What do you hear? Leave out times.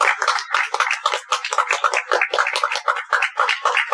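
A small group of people clapping.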